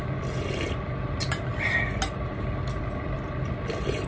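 A spoon clinking a few times against a soup bowl while soup is eaten from it, over a steady low background hum.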